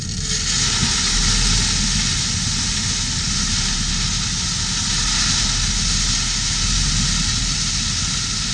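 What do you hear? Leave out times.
Dump truck running steadily as it tips a load of rock from its raised bed.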